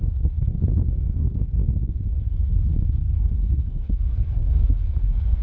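Strong gusty wind buffeting the microphone: a heavy, low rumble that flutters irregularly.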